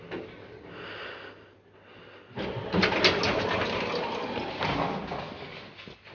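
Old Strommashina elevator's doors rattling and clattering open for about three seconds, with many small knocks, after a soft thump near the start and before a light click near the end.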